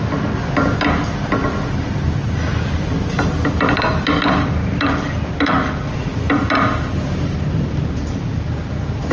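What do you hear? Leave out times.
Scattered light clicks and ticks from a bottle cap torque tester's clamp being adjusted: a knurled knob turned on a threaded steel rod to close the grip posts on a plastic water bottle.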